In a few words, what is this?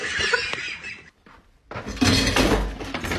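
clatter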